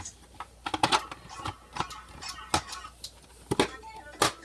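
Plastic slime tub and its snap-on lid clicking and knocking as they are handled: a series of sharp clicks, the loudest near the end.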